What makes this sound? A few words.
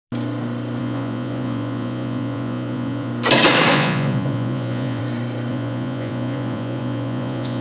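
garbage disposal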